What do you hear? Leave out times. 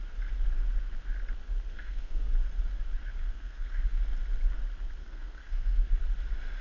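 Sea washing and swirling against rocks, with wind rumbling on the microphone.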